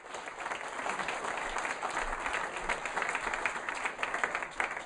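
Audience applauding, a crowd of many hands clapping, dying down near the end.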